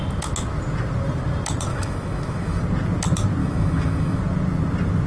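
Computer mouse button double-clicked three times, each a quick pair of sharp clicks, over a steady low hum.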